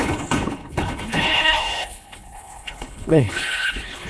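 A young Texel lamb bleats once, a high-pitched call lasting about half a second, after a few light knocks near the start.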